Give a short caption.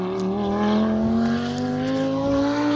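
Race car engine running on the circuit.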